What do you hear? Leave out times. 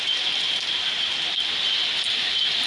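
Heavy rain falling steadily, an even hiss with scattered sharper clicks of drops landing close by.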